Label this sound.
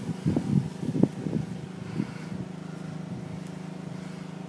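hum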